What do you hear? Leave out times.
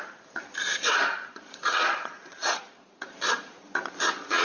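Steel trowel spreading thick rock-texture plaster paste on a wall.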